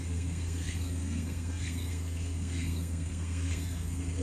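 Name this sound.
animal chirp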